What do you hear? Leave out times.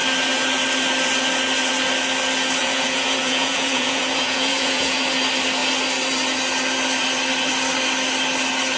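Built-in 120 PSI air compressor of a West Marine 1200 peak amp power station running, pumping air out through its hose.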